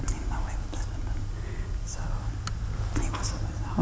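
A man whispering under his breath, quietly going over a memorised string of digits, with several short hissing 's' sounds, over a steady low hum.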